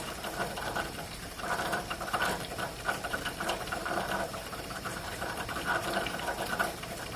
Crescent Hill, Louisville, KY, USA - Zen Rain (2:31am)
Rain falling in an elbow of a downspout with cicadas.
Recorded on a Zoom H4n.